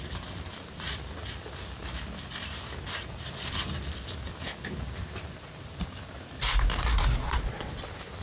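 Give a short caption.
Foil wrappers of Yu-Gi-Oh! booster packs being torn open and crinkled, in two long stretches of loud rustling. Between them is a quieter spell of trading cards being handled and flipped through.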